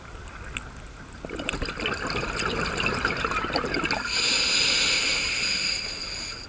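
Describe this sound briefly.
Scuba diver breathing through a regulator underwater.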